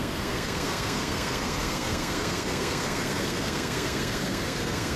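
Steady rushing noise of ocean surf, with wind rumbling on the microphone.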